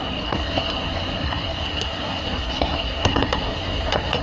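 Raindrops pattering on leaves and wet rock after a rain shower: a steady hiss with a few sharp, louder drops about half a second in and a cluster of them in the last two seconds.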